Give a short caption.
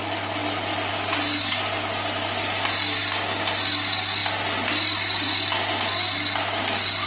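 Small toy-grade DC motors wired to an RC receiver board, running steadily with a rattling whir. A thin high whine cuts in and out several times as the transmitter switches them on and off.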